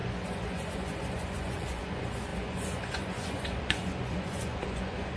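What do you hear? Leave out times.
Seasoning shakers being shaken over a bowl, heard as faint scattered ticks.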